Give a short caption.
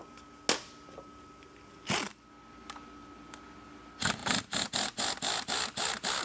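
Wrench work on the center support bolts of a 4L80E automatic transmission: scattered metal clicks and knocks.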